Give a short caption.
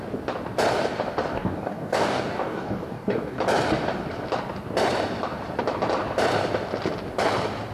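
Distant fireworks going off in a rapid, overlapping string of bangs and crackles, each echoing after it.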